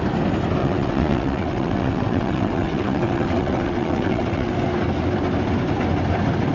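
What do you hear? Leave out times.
Maxxi Bimo Xtreme crawler combine harvester running steadily as it cuts and threshes ripe rice: a constant engine-and-machinery drone.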